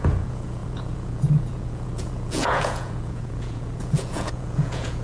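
Kitchen knife cutting through a bottle gourd and knocking on a plastic cutting board: several separate short cuts and knocks about a second apart, the loudest about two and a half seconds in, over a steady low hum.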